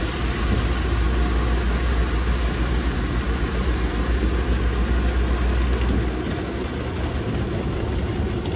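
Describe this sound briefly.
Automatic car wash heard from inside the car.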